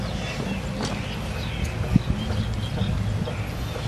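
Kitchen knife cutting slices off a firm green vegetable held in the hand over a steel bowl, making short, irregular clicks. One louder knock comes about two seconds in.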